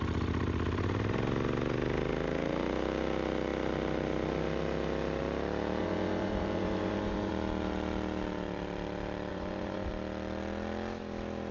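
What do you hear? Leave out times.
Duck boat's mud motor, a 37-horsepower engine built up with a cam and race gas to close to 60 horsepower, running the boat hard across the water.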